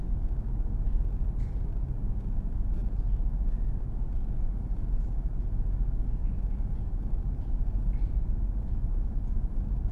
river Traun railway bridge, Linz - under bridge ambience
00:23 river Traun railway bridge, Linz